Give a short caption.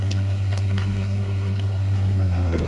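Small kei mini truck's engine running steadily at low speed while towing a boat trailer, with scattered small ticks of tires rolling over gravel.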